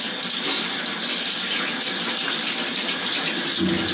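Water running from a kitchen tap, a steady splashing hiss, with a brief low clunk near the end.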